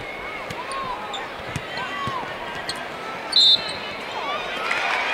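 A basketball bouncing a few times on the hardwood court over a faint arena crowd murmur with scattered voices. About three seconds in, a short high whistle blast is the loudest sound.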